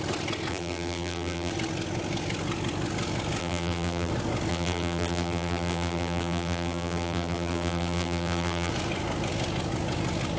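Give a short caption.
Diesel locomotive engine running steadily, heard from a carriage of the train it is hauling, with a constant low drone and an even mechanical beat.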